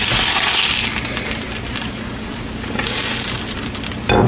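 Food frying on an electric griddle: a sizzling hiss during the first second that then dies down to a faint background. A single short thump comes near the end.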